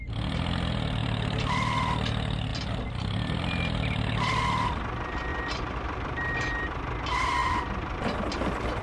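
Tractor engine running steadily while a reversing beeper sounds three times, about three seconds apart, as the tractor backs up to hitch a trailer.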